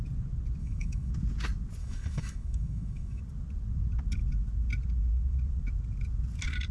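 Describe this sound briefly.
Hand screwdriver working a small screw in a Zenith carburettor body: light metallic clicks and scrapes.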